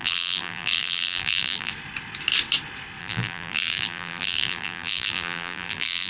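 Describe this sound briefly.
Clockwork road-roller toy's wind-up spring motor being wound in a series of short ratcheting twists.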